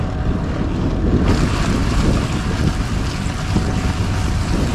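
Wind buffeting an action camera's microphone while a mountain bike is ridden, a steady rumble with tyre noise underneath. About one and a half seconds in, a brighter hiss joins in.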